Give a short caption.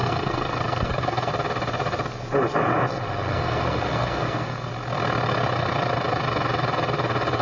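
Shortwave output of a Koma Elektronik Field Kit's CV-controlled radio, a steady hissing, buzzing drone whose level follows an envelope follower driven by an original Korg Monotron.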